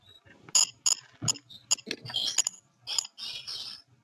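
Irregular sharp clicks and light clinks of small hard objects, about eight in three seconds, with short patches of soft rustling between them.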